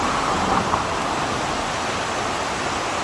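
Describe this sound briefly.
Mountain stream rushing over rocks and small rapids, a steady even rush of water.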